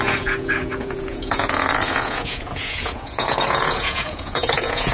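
Plastic lattice toy ball clicking and clattering on a wooden floor as a budgerigar pushes it about, with a few sharp clicks, the loudest about one and a half seconds in, among softer rattles.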